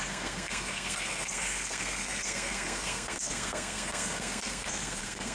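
Batter-coated fish fillets being picked out of a plastic container and dropped one by one into a perforated aluminum fry basket: soft wet slaps and scattered light clicks, over a low steady hum.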